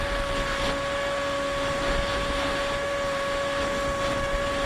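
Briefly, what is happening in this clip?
Bixler 1 RC plane's electric pusher motor and propeller whining steadily in flight, with wind rushing over the onboard camera.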